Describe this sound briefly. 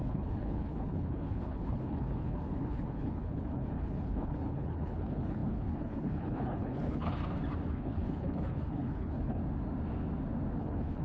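A car ferry under way: the steady, loud rumble of its engines mixed with the rush of the churning wake.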